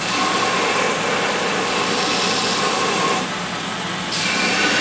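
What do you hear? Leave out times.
Belt grinder running with its abrasive belt grinding a knife handle in repeated passes.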